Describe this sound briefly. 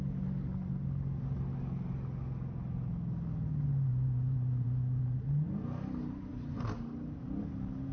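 Dodge Challenger R/T's 5.7-litre Hemi V8 running at low city-driving speed, heard from inside the cabin. The engine note dips and climbs several times as the car eases off and picks up again, with a few quick rises and falls in pitch and a few short sharp sounds over the top.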